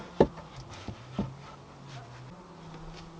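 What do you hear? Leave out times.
A flying insect buzzing near the microphone, its faint low hum wavering slightly in pitch, with a few sharp knocks of wood being handled.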